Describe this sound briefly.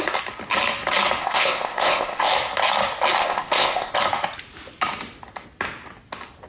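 Hand ratchet wrench clicking in quick, even strokes as a bolt is turned.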